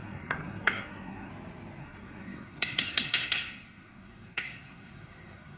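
Kitchen utensils clinking against dishes: two light clicks, then a quick run of about six clinks, then one more a second later.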